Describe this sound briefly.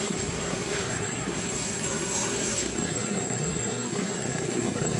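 A steady, high-pitched insect trill, like a cricket, holding one pitch throughout, over a low, even background rumble.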